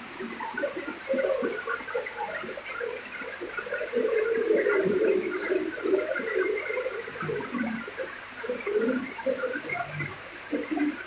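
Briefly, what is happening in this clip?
A small waterfall's thin streams splashing into a rocky pool: an uneven patter and splash over a steady hiss.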